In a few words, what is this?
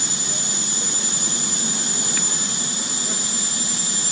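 insects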